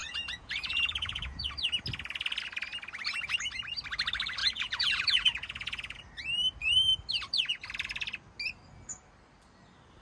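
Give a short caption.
Domestic canaries singing.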